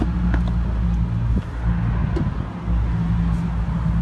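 Steady low motor hum, with a sharp knock right at the start.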